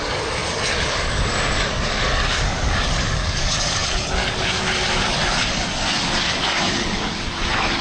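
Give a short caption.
Embraer Phenom 300 business jet on final approach, its twin Pratt & Whitney Canada PW535E turbofans giving a steady whine over a rumble.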